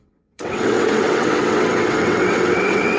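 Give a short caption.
Electric mixer grinder blending thick chickpea paste with a little water. A few faint handling knocks.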